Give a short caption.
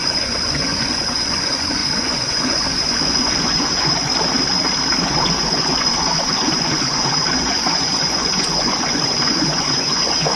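A forest stream trickling over rocks.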